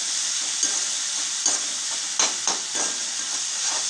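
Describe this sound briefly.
Onions and tomatoes frying in oil in a non-stick kadai, giving a steady sizzle. A spatula stirs them, with irregular scrapes and sharp taps against the pan, a few of them louder.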